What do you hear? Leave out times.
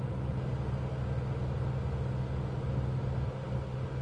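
Engine of a truck-mounted grapple crane running steadily, a constant low hum that holds one pitch throughout.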